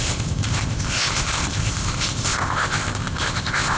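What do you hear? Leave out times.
Construction paper rustling and crinkling as a paper strip is pushed and slid over and under the strips of a paper weaving loom: a run of irregular scratchy rustles and small crackles.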